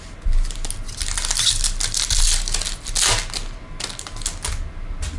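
A foil trading-card pack being torn open and its wrapper crinkled by hand. An irregular run of rustles, loudest about three seconds in.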